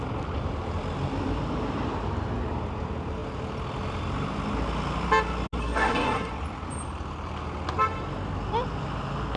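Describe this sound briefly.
Steady city street traffic noise from passing vehicles.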